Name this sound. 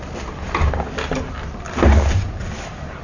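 tapping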